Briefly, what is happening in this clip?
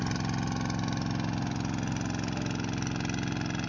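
Small boat engine running at a steady speed, a continuous drone that slowly grows quieter.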